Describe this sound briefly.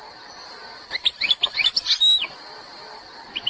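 Algerian goldfinch singing.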